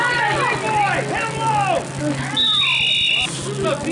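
Spectators shouting and cheering during a play, then a referee's whistle blows once, a short shrill two-toned blast of under a second near the end, ending the play.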